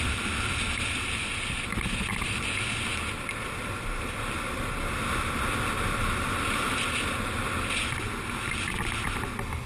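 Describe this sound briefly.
Wind rushing over a helmet-mounted camera and longboard wheels rolling on asphalt at downhill speed: a steady noisy rush with occasional sharp clicks.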